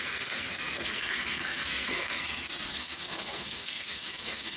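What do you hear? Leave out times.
Blacktail venison steak frying in hot oil in a pan.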